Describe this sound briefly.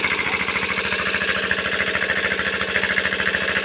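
A small engine running steadily, with a fast, even knocking beat.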